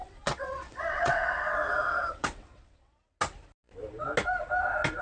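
Machete chopping a wooden stick, seven sharp strikes about a second apart. A rooster crows twice in the background, once about half a second in and again near the end.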